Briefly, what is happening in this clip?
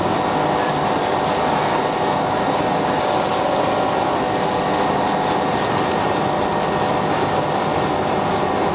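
Continuous din of seaweed-snack production-line machinery running, with steady hums that shift as the machines change.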